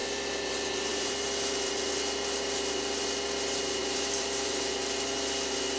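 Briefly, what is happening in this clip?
Maize grinding mill running steadily.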